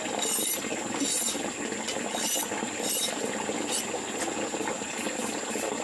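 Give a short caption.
Water running or splashing steadily.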